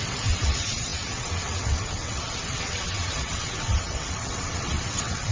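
Steady hiss with irregular low thumps, and no clear sound from the hand-turned handbrake adjuster.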